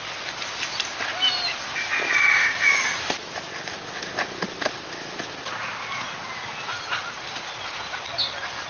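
Birds calling, with one louder harsh call about two seconds in, over scattered light taps and rustling of grass turf being pressed into soil by hand.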